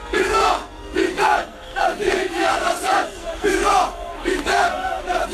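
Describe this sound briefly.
A large crowd of protesters chanting and shouting slogans together.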